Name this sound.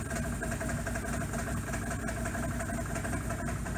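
ATV engine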